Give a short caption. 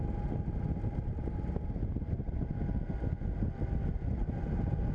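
Motorcycle cruising at a steady speed: engine running with a steady whine under heavy wind rumble on the bike-mounted camera's microphone.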